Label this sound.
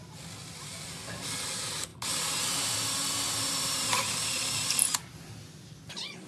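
cordless drill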